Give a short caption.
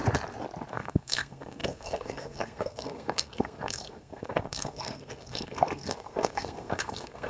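Close-miked chewing and biting of tangsuyuk, battered fried pork in sweet-and-sour sauce topped with melted cheese: irregular crisp crunches and wet mouth sounds, continuing without pause.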